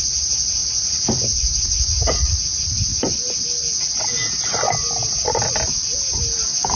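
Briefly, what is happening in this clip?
A steady, high-pitched chorus of insects.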